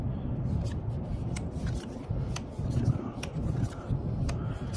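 Magic: The Gathering trading cards being handled and laid onto piles on a playmat: soft sliding rustle of card on card with a string of light clicks as cards are set down.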